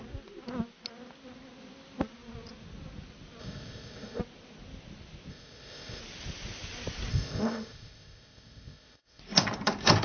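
Honeybees buzzing around a hive entrance, with now and then a single bee droning close past, and a few light ticks. The sound cuts off suddenly near the end and a brief clatter follows.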